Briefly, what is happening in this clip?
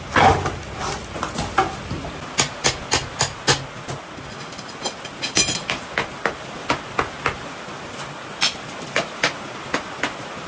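Wooden concrete form boards and stakes being pulled off a cured concrete slab and dropped onto gravel: a long run of irregular sharp knocks and clatters.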